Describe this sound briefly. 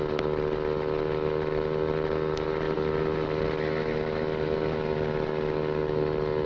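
Honda BeAT scooter's single-cylinder four-stroke engine running through an aftermarket racing exhaust under acceleration.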